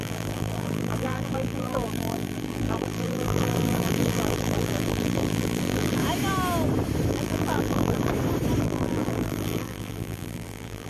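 Wind buffeting the microphone: a loud, rough low rumble that swells in the middle and eases near the end, with faint voices under it.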